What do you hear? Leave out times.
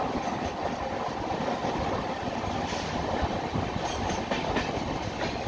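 Passenger train running steadily on the rails, a continuous rumble with the clickety-clack of wheels over rail joints.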